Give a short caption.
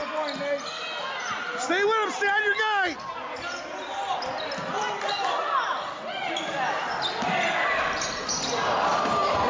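Gym sound of a youth basketball game: a basketball dribbling and bouncing on the hardwood floor, sneakers squeaking, and players and spectators calling out, all echoing in the large hall.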